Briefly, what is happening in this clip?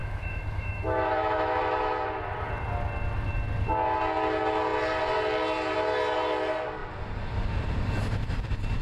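A CSX GE C40-9W diesel freight locomotive sounds its multi-note horn: the tail of one blast, a shorter blast.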